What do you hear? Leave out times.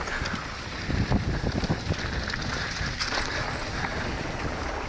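A Trek Slash 9.8 full-suspension mountain bike riding a dirt trail at speed: the knobby tyres roll over dirt and leaves and the bike rattles over bumps.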